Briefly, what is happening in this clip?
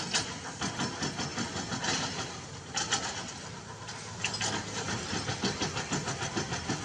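Excavator diesel engines running under load while a hydraulic rock breaker hammers rapidly at the rock.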